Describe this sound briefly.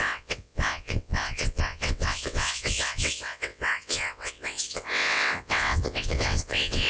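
Close-miked ASMR mouth sounds: a dense stream of quick wet clicks and smacks.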